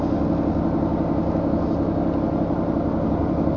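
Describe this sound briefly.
An engine idling steadily: an even, unchanging hum at a fixed pitch that does not rise or fall.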